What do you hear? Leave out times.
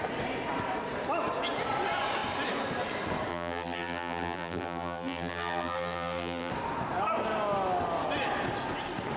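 Several people talking at once in a large sports hall, broken by scattered short thuds and slaps from karate partner drills with gloves on the mats.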